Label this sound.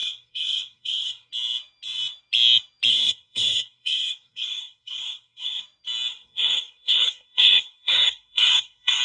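fire alarm horn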